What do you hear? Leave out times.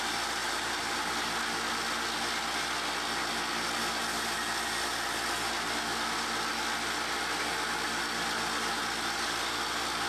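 Harbor Freight 1x30 belt sander running with a steady motor hum while a broadhead is held against the moving belt and sharpened, raising a burr on the edge.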